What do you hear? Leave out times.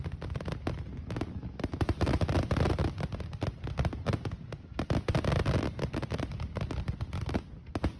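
Aerial fireworks bursting in a heavy barrage.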